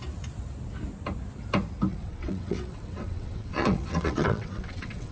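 Knocks, clicks and scrapes of an old air-bag suspension strut, an air spring with integrated shock absorber, being wrestled out of the rear wheel arch by hand. The strokes are scattered and irregular, with the loudest knock a little under four seconds in and another about half a second later.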